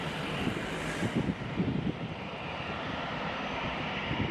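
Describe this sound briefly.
Airbus A321 jet engines running with a steady rushing whine, with wind buffeting the microphone in low thumps.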